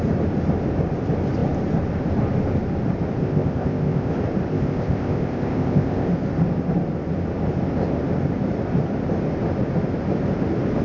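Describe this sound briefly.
2007 Siemens subway car with GE traction motors running on the MBTA Blue Line, heard from inside the car: a steady rumble of wheels on the rails.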